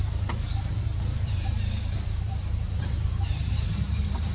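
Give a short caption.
Outdoor ambience.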